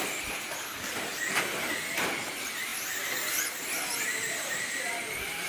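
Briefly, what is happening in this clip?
Radio-controlled dirt oval race cars running laps, their motors giving a high whine that wavers up and down in pitch as the cars speed up and slow for the turns.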